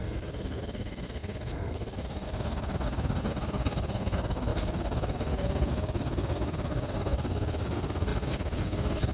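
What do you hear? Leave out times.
Insects chirring in a steady, continuous high-pitched drone.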